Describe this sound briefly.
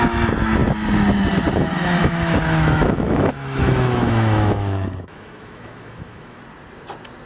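Toyota Corolla AE111 with a swapped naturally aspirated 2ZZ-GE 1.8-litre engine and a 63 mm exhaust accelerating hard, its revs climbing and dropping through gear changes.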